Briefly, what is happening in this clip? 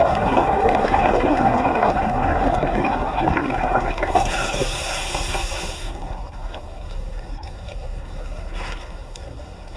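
Scuba diver breathing through a regulator underwater: a short hiss on each inhale.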